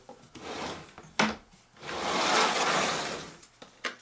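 Handling sounds of a plastic quadcopter and its foam-lined hard case: short rubs, a sharp knock about one and a half seconds in, then a longer rubbing scrape lasting over a second.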